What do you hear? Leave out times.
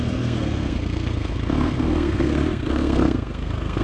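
2023 KTM 350 XC-F's single-cylinder four-stroke engine running hard on the throttle as the dirt bike is ridden.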